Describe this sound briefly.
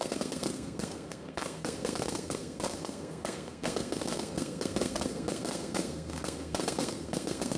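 Firecrackers going off in a dense, continuous rapid crackle of sharp bangs, dipping briefly a few times before picking up again.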